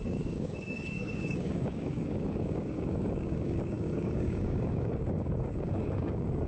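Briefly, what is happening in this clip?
Steady rumble and road noise of a moving vehicle, with wind on the microphone.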